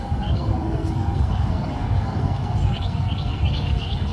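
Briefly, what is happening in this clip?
Birds chirping.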